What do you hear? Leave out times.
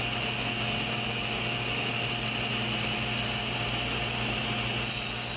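Sliding table saw running steadily at speed, crosscutting drawer pieces to length.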